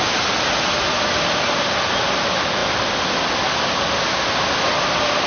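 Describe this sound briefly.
Steady rush of falling water from a large park fountain.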